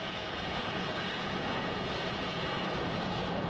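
Jet engines of a Garuda Indonesia Boeing 737 airliner running at high power for takeoff: a loud, steady rush of noise with a thin, even whine over it.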